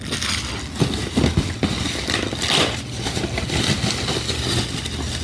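Bubble wrap and plastic packaging crinkling and rustling as it is handled and pulled away, with scattered light crackles and one sharp click a little before the middle.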